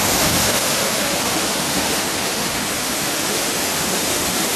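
Steady, loud rush of white water from a waterfall and a mountain stream tumbling over boulders.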